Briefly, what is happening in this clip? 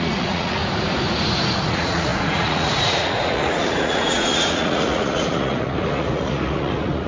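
Airplane flying by.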